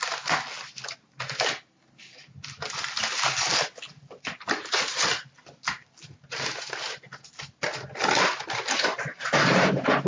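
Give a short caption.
A hockey card hobby box being opened and its packs torn apart by hand.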